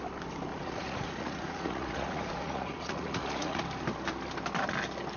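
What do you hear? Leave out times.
Boat engine running steadily at trolling speed, a constant low hum.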